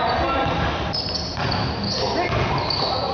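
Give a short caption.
Basketball bouncing on a hard court amid short high squeaks and players' voices and shouts, all echoing in a large gym hall.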